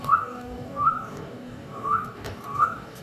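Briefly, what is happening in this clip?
Parakeet whistling: about a dozen short, clear notes that each swoop upward, coming in runs of two to four with short pauses between runs, and a few light clicks among them.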